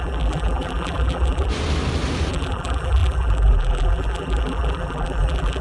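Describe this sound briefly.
Heavy rain hitting a car's windshield and body, heard from inside the car, over a steady low rumble.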